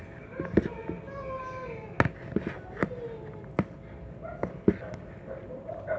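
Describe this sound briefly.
Metal spoon clinking and scraping against the side of a plastic tub while stirring rice.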